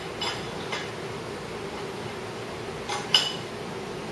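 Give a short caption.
Metal hand tools and engine parts clinking against each other: about six light clinks, each with a short metallic ring.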